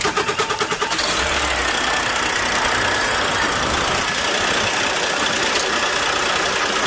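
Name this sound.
diesel engine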